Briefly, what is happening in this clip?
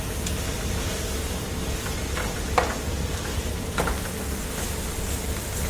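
Floured cardoon pieces sizzling in butter in a metal pan while a metal slotted spoon stirs them, with a few light clicks of the spoon against the pan. This is the flour being cooked into the butter and vegetables before the milk goes in.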